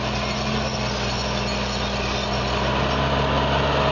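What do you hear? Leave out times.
Tractor engine running steadily under load while pulling a wide corn planter across the field at close range.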